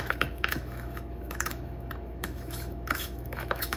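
Table knife stirring peanut butter made from powder and water in a small plastic container: irregular clicks and scrapes of the blade against the plastic.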